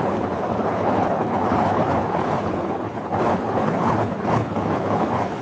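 Wind buffeting the microphone: a steady rumbling rush with a few gusts.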